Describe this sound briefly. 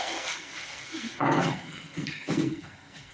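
A thin wooden rolling pin rolling flatbread dough on a floured wooden board.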